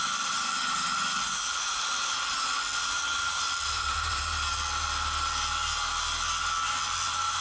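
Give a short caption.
Angle grinder cutting into a steel light pole: a steady high whine over a hiss of cutting.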